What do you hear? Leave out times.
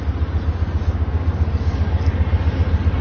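An approaching Norfolk Southern freight train: a deep low rumble from its diesel locomotives that grows steadily louder.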